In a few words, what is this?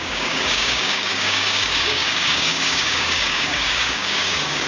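firework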